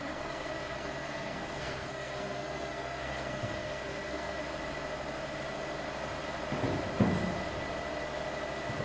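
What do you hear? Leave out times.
Steady machine hum with a constant high whine running underneath.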